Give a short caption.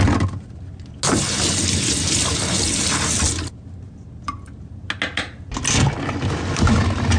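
Plastic and paper packaging rustling and crinkling as groceries are unpacked.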